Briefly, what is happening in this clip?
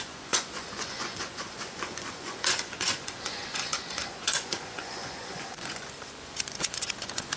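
Irregular small clicks and taps of a hex screwdriver working metal screws through a fibreglass frame plate into standoffs.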